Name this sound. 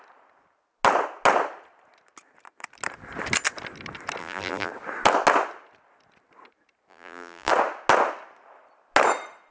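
pistol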